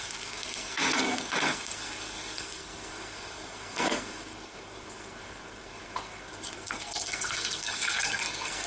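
A few separate knocks of a pan and utensils against the stove, then liquid poured from a bowl into a small saucepan, splashing and bubbling for the last couple of seconds.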